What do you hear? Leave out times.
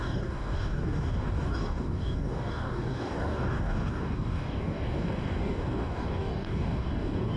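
Strong wind rushing and buffeting on the microphone during a paraglider flight.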